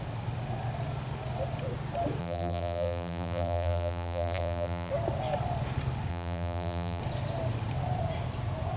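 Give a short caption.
A bird cooing in short repeated phrases, heard faintly over a steady low hum.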